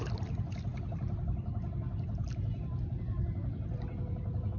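Shallow sea water lapping and trickling, over a steady low rumble.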